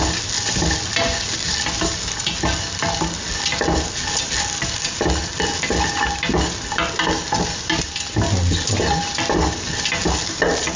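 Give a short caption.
Sliced onions frying in hot oil in a stainless steel pan, sizzling steadily while being stirred, with frequent irregular clicks and scrapes of the utensil against the metal pan. They are being sautéed until they lose their pinkish colour.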